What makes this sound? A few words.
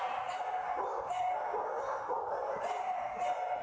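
dogs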